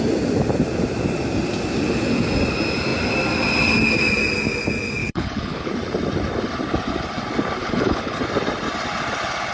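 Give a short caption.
PKP Intercity ED160 (Stadler FLIRT) electric multiple unit rolling past along the platform: a loud, continuous rumble of wheels on rail.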